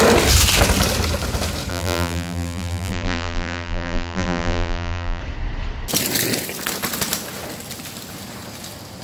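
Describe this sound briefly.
A 29er mountain bike's tyres rolling over a dry dirt trail, swelling loud as the rider passes close by.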